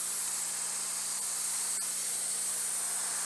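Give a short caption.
Wood-Mizer LT15 Go band sawmill running steadily with its blade turning while milling a pine log.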